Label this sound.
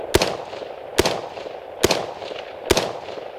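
rifle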